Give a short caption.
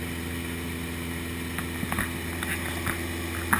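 Piston engine and propeller of a light single-engine high-wing plane in cruise, a steady drone heard inside the cabin.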